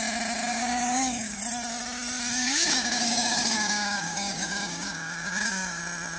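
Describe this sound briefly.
Radio-controlled model car driving on loose gravel grit: a steady motor drone with several short rises in pitch as it is throttled up, over the hiss of tyres on the grit.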